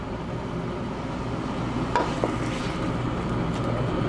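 Marinated pork sizzling in a wok over a gas burner while a wooden spatula stirs it. It is frying in a little water and corn syrup rather than oil. A few knocks and scrapes of the spatula on the pan come in the second half.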